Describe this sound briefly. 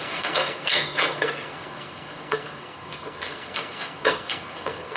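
Irregular sharp clicks and light rattles from the telescope tripod's tension plate and its tensioning knob underneath being worked and screwed up, drawing the eyepiece tray tight against the legs. The clicks come in scattered groups.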